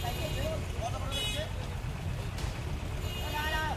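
Street noise at a roadside gathering: a steady low rumble with faint voices, a brief high-pitched tone about one and a half seconds in, and a louder voice calling out near the end.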